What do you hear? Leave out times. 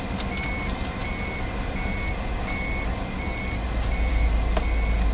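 A car's reverse-gear warning beep sounding inside the cabin.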